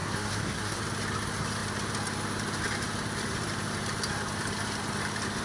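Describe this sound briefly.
Case IH Quadtrac 450 tracked tractor's diesel engine running steadily under load as it pulls a cultivator through stubble, heard from inside a car driving alongside, as a constant low drone.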